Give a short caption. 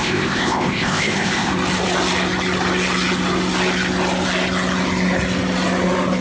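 SmartVac hydrovac excavation truck digging: the vacuum system and its drive engine run with a constant hum, under the hissing wash of the high-pressure water dig wand and mud slurry being sucked up the vacuum hose.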